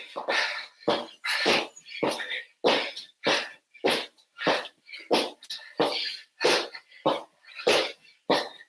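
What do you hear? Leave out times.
A man breathing hard and rhythmically while exercising at full effort.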